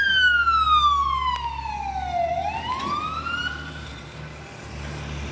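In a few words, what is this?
siren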